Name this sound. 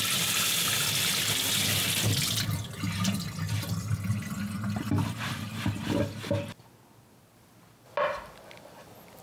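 water tap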